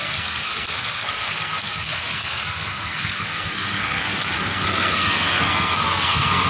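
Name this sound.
engine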